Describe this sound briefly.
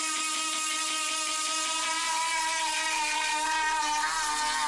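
Power tools working fibreglass. A drill spins a cup brush against the panel in a loud, noisy grind.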